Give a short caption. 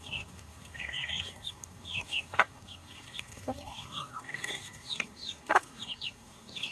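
A flock of chickens with young chicks: the chicks peep in rapid high runs throughout, while the hens cluck, with scattered sharp short clucks standing out as the loudest sounds.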